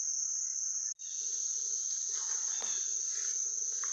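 Steady high-pitched chirring of an insect chorus in the woods, cut out for an instant about a second in, with one sharp click near the middle.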